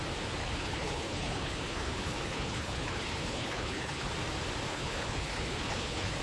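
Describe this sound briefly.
Waterfall rushing steadily: an even, unbroken wash of falling water with no breaks or changes.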